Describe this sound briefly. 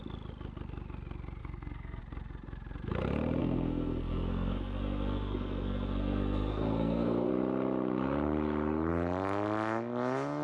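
Audi A3 engine through an Armytrix valved performance exhaust: it flares loudly and settles toward idle.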